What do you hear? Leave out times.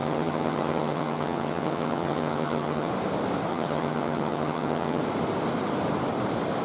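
The Grossarler Ache's whitewater and waterfall rushing steadily through a narrow rock gorge, a dense unbroken roar of water with no let-up.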